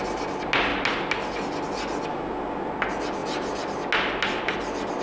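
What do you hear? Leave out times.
Chalk writing on a chalkboard: faint, irregular taps and short scratches as the chalk forms letters.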